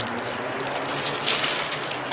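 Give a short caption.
Clear plastic film being pulled and peeled off a box by hand, crinkling in irregular rustles.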